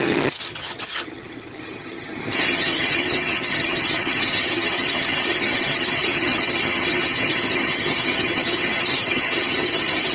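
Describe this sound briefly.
Metal lathe boring out a wheel hub with a boring bar.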